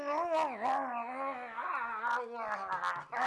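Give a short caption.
A man's long wordless vocalizing, high and wavering in pitch, held for long stretches with only a few short breaks.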